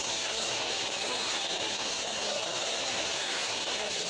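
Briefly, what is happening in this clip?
Steady rushing wind noise on a helmet-mounted camera's microphone during a fast downhill ski run.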